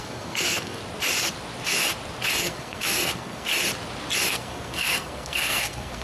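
Rust-Oleum aerosol spray paint can hissing in short, even bursts, about one every 0.6 seconds, as paint is sprayed on in quick passes.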